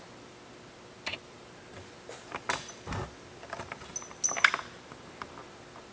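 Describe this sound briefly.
Light metal clicks and clinks as split cone washers and flat washers are fitted by hand onto the studs of a Land Cruiser front hub flange, scattered and irregular.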